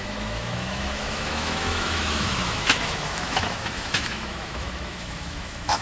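A small car's engine running as it drives up close and pulls to a stop, its pitch rising then falling. A few sharp clicks come in the second half.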